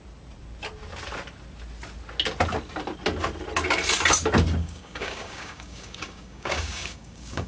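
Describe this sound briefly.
Sheets of stitched paper rustling and crackling as they are handled and shuffled, with small clicks and taps between.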